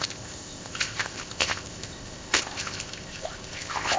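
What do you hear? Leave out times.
Wet mud and muddy water squelching and sloshing as hands and bare feet work through a shallow mud-filled ditch, in irregular short splashes.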